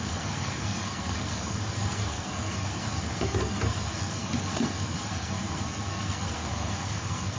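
Chicken adobo simmering in vinegar and soy sauce in a steel pan over a gas burner: a steady low hum and hiss, with a few soft pops about three and a half to five seconds in.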